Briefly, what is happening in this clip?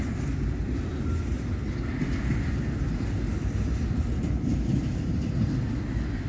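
Double-stack intermodal freight train rolling past close by: a steady rumble of steel wheels on the rails, with some clickety-clack over the rail joints.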